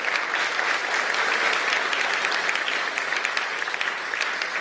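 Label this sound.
audience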